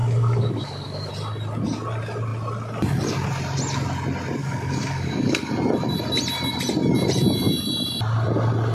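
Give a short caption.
JCB 3DX backhoe loader's diesel engine running as the machine drives along a road.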